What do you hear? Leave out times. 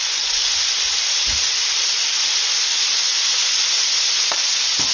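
Ground beef and diced vegetables sizzling steadily in a frying pan, with occasional clicks.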